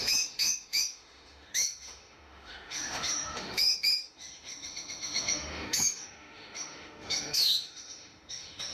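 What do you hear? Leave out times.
Lovebirds calling: a rapid, irregular run of short, high-pitched chirps and screeches with brief pauses between bursts.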